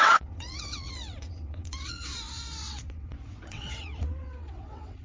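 A loud burst of noise cuts off abruptly in the first moment. Then a young kitten meows three times in high, thin calls, the last one fainter, over a faint low hum.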